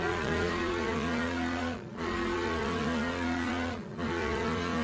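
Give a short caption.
2018 Suzuki SV650's 645 cc 90-degree V-twin with a full Yoshimura exhaust, run on a chassis dyno.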